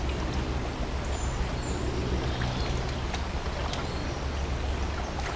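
Shallow brook water sloshing and trickling as sticks and debris are pulled out of a blockage, over a steady low rumble. A few faint high bird chirps come through, twice in the first half.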